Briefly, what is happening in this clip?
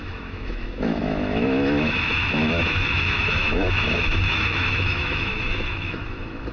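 KTM 250 XC-W single-cylinder two-stroke dirt bike engine heard close up from on board, revving hard and backing off repeatedly as the rider works the throttle and gears around the race course. The revs climb in quick sweeps several times.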